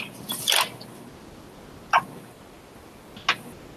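A deck of playing cards being handled: the end of a shuffle dies away at the start, then three short card snaps, just under a second in, about two seconds in and a little past three seconds.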